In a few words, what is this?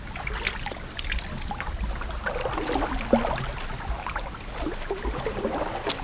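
wading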